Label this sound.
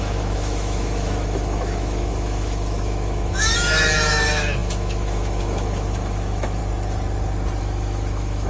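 sheep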